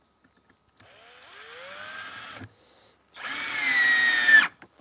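Cordless drill driving a screw into a 2x4 in two runs about a second and a half long, with a short pause between. The second run is louder and its motor pitch drops just before it stops as the screw tightens.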